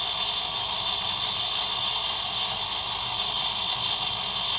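Steady machine hum and hiss with a few high, even whining tones, unchanging throughout.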